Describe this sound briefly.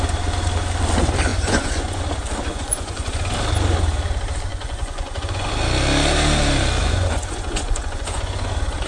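Motorcycle engine running in low gear on a rough, muddy mountain track.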